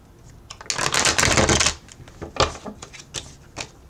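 A tarot deck being shuffled: a dense run of rapid card flicks lasting about a second, with single sharp card snaps at the start and twice more after it.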